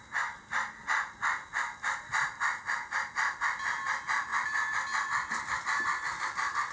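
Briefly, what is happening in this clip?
HO-scale model steam locomotive's sound unit chuffing as the engine pulls away with its train.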